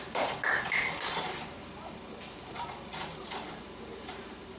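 Doorway baby bouncer clicking and creaking as the baby bounces in it: a quick run of sharp clicks in the first second and a half, then a few fainter ones.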